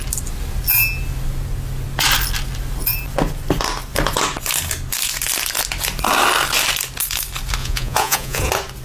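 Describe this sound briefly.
Close-up handling of dry hamster treat pellets and plastic packaging: pellets clicking and rattling as they are spooned and poured, hard plastic container clicks, and crinkling of a small plastic bag, as a string of irregular clicks and rustles over a faint steady low hum.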